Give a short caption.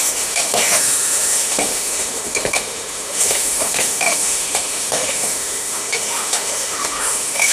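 Cauliflower frying in oil and masala in an aluminium pot, sizzling as a steel slotted ladle stirs and scrapes it, with sharp clinks of metal on metal.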